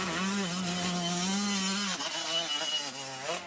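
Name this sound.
dirt bike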